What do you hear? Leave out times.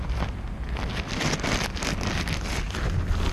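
Crinkling and rustling of an inflatable kite's ripstop canopy being handled, with wind rumbling on the microphone.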